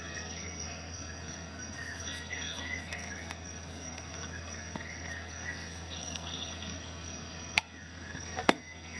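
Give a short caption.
Insects chirring in a steady high pulsing tone.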